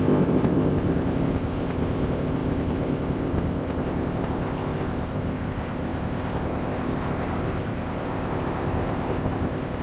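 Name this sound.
jet boat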